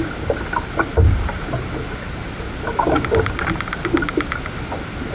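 Small knocks and patter around a small boat as a hydrofoil board is dropped into the water and jumped onto from the bow, with one low thump about a second in. A fast, even run of clicks follows a little past halfway.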